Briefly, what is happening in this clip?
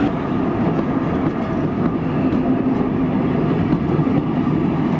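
A steam-hauled passenger train's coaches rolling past along the platform: a steady rumble and clatter of steel wheels on rail.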